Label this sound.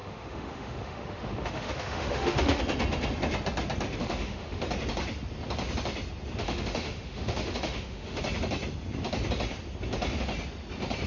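freight train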